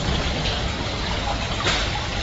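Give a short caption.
Steady outdoor ambience of even, water-like noise with a low rumble underneath and a few faint clicks.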